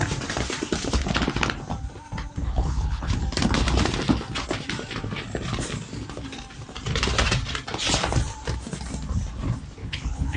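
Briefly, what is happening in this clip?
Toy poodle puppies play-fighting, with irregular scuffling and rustling on fleece dog beds and a wooden floor, and some panting.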